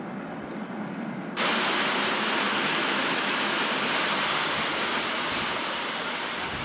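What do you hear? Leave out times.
Passenger train coaches rolling past at close range, the wheels clattering over rail joints.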